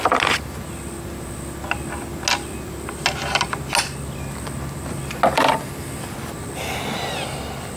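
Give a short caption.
Series of sharp metallic clicks and short rattles from a big bore PCP air rifle being handled at the breech, cocked and loaded on the bench. No shot is fired.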